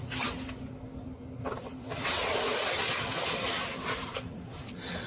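Kitchen handling noises: a few sharp clicks and knocks, and a rushing, rubbing noise lasting about a second and a half near the middle, over a faint steady appliance hum.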